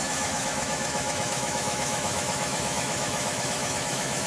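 Open-type Dorin 30 HP reciprocating refrigeration compressor, belt-driven by an electric motor, running steadily. A couple of faint clicks sound right at the start.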